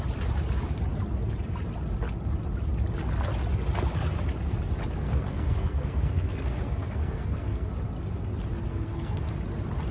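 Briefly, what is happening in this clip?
Small bay waves lapping at the shoreline in soft, irregular splashes over a low steady rumble.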